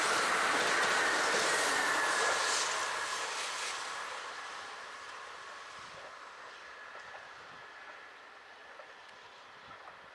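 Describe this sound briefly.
Kintetsu limited express electric trains passing close by, a loud rolling rush of wheels on rails.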